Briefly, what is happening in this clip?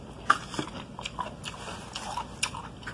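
Close-up eating sounds of someone chewing coleslaw.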